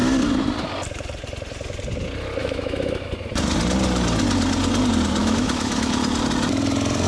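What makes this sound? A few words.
motorcycle engine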